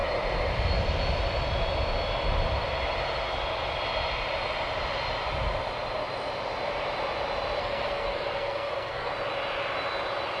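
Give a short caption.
Boeing 767 airliner's turbofan engines running at idle as it begins to taxi.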